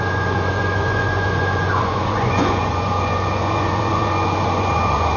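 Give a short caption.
CNC router's axis drive motors whining as the gantry carries the spindle back to the automatic tool changer.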